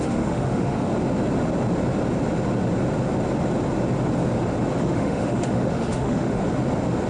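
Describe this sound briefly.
Steady cabin noise of a Boeing 777-200 in cruise flight: the even rush of airflow and jet engines heard inside the cabin, with a few faint clicks now and then.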